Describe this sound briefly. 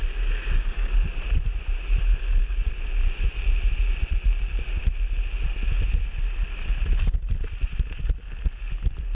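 Heavy wind buffeting the microphone of a drift trike rolling fast downhill, under a steady scraping hiss from its hard plastic rear wheels sliding on asphalt that swells and fades through the bends.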